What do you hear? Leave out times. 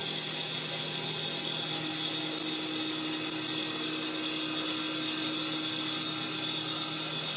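CNC wood lathe with a circular saw blade as its cutter, running at speed and cutting a spinning wooden baseball-bat blank during a 3 mm-deep pass. It makes a steady, loud whine over a hiss of wood being chipped away.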